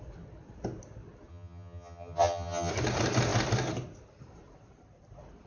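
Electric household sewing machine running in one short burst of stitching, about a second and a half long, starting about two and a half seconds in right after a sharp click.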